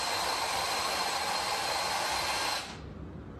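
Remote-control toy tank giving a loud, steady whirring hiss with a thin high whine, which cuts off suddenly about two and a half seconds in.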